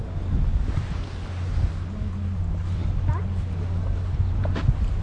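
Wind buffeting the camera's microphone, a steady low rumble, with faint voices in the background.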